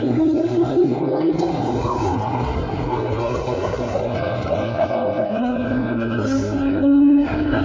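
Seibu 2000 series electric train accelerating, its traction motor and gear whine rising steadily in pitch over a steady low rumble of wheels on rail.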